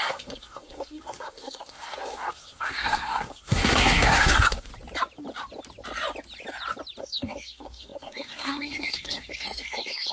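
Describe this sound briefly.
Chickens clucking.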